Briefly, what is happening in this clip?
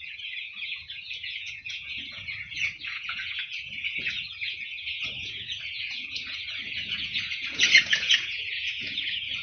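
A large flock of young chicks peeping continuously, a dense, high chorus of overlapping cheeps.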